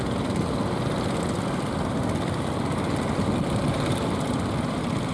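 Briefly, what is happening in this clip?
Fishing boat engine running steadily, a low drone under the wash of rough water.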